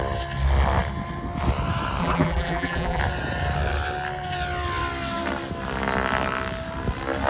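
SAB Piuma electric RC helicopter in flight: the rotor blades whoosh and the motor and rotor whine rises and falls in pitch as it manoeuvres.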